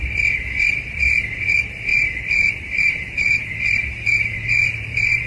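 Cricket chirping: an even, high chirp repeating a little over twice a second over a low rumble.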